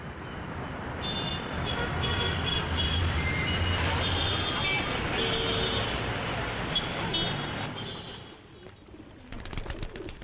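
City road traffic noise with repeated short car horn toots, swelling after the first second and fading away near the end.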